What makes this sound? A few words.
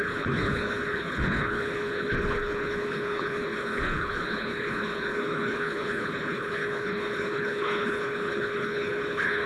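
fire engine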